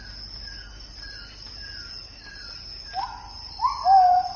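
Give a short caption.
Night forest ambience.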